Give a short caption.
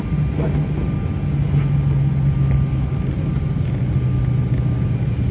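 Jet airliner taxiing after landing, heard from inside the cabin: a steady low engine rumble with a low hum that slowly falls in pitch, and a thin steady whine above it.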